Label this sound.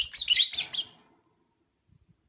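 budgerigar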